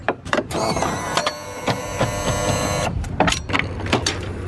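A pickup truck's electric power window motor whining steadily for about two and a half seconds, with sharp clicks and knocks before and after it.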